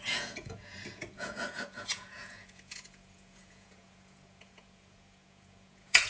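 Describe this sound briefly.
A large raw oyster being shucked with an oyster knife: the shell scrapes and clicks as the knife is twisted into the hinge.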